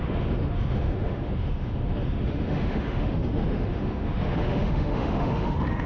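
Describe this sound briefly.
Wind buffeting the microphone of a moving e-bike, a loud steady rumble.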